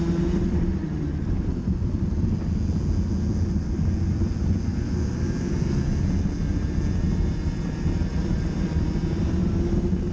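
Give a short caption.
Racing kart engine heard from the kart's own onboard camera, running at a steady high pitch on the straight.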